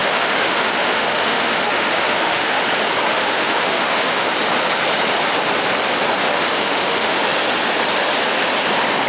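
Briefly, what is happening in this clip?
Steady rushing of a swollen river in flood, its muddy current running fast and even.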